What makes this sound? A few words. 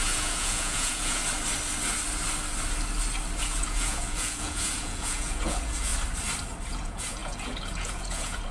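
pouring liquid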